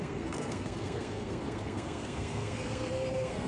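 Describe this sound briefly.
Steady rushing background noise of an outdoor urban plaza.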